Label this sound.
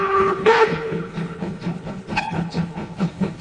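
steam locomotive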